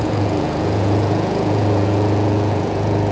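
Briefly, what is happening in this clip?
Honda GSV160 single-cylinder four-stroke engine on a Honda HRC216 mower catching on the pull and running at high speed.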